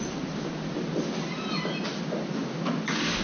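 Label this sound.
camera handling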